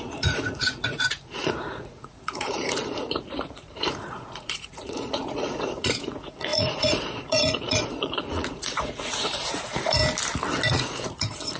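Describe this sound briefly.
Close-up chewing of palabok rice noodles, with a metal fork clinking and scraping on a plate now and then.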